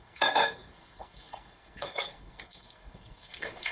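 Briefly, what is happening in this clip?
Metal fork clinking and scraping against a plate as food is picked up to eat, a few short light clinks.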